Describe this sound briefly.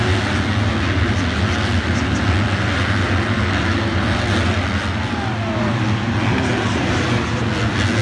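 A pack of motocross bikes racing together, many engines buzzing at once with revs rising and falling.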